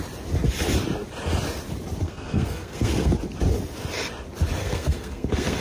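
Deep snow crunching as boots kick and tramp through it and a snow shovel digs into it: irregular soft crunches and thuds, a second or so apart.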